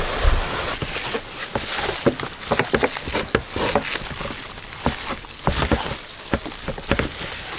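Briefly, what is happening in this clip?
Knives chopping bars of dark chocolate on a wooden board: many sharp, irregular knocks and cracks.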